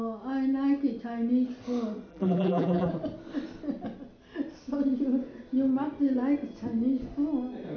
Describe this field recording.
walking around at dinner in oak park